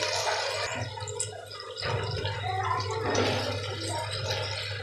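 Chopped bottle gourd pieces sliding off a plastic colander into a clay pot of hot masala, landing with a wet patter and sizzle. A short lull with a single click comes about one and a half seconds in.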